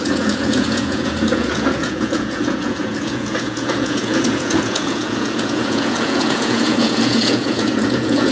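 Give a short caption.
Model railway trains, steam-outline locomotives hauling hopper wagons, running around the track: a steady mechanical whir with rapid fine clicking of the wheels on the rails.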